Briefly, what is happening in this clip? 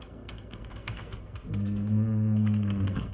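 Typing on a computer keyboard, a quick run of key clicks throughout.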